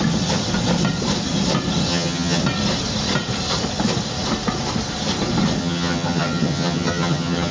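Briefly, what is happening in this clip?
Passenger coaches of a steam-hauled train rolling past, wheels clicking and clattering over the rails, with the locomotive's steam working ahead.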